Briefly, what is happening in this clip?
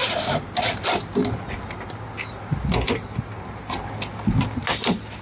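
Scattered clicks and knocks of a Marks 9900 stainless steel panic bar being handled and positioned against a door.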